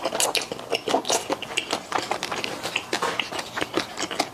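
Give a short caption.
Close-miked eating of saucy fried rice noodles: a dense run of wet chewing, mouth smacks and clicks.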